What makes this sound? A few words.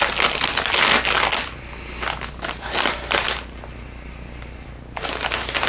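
snack bag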